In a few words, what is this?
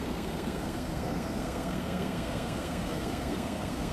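waterfall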